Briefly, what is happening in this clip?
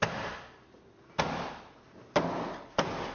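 Honda Civic door trim panel being smacked by hand to seat it onto the door.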